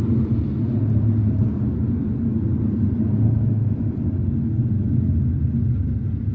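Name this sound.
car engine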